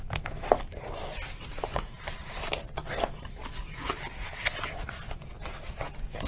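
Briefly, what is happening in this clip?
Cardstock being creased along its score lines with a bone folder, with paper folded and handled between strokes: irregular soft rubbing and scraping strokes and light paper rustles.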